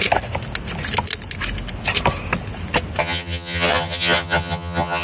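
Irregular small clicks and rattles as a gloved hand and a pick work the water pump drive belt of a VW/Audi EA888 Gen 3 engine off its pulley, pushing it left and right.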